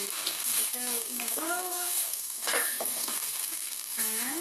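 Egg fried rice sizzling in a steel wok while a wooden spatula stirs and scrapes through it, with one sharp knock of the spatula on the wok about three seconds in. Short pitched, sliding tones come and go over the sizzle.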